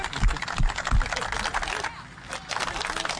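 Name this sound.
thump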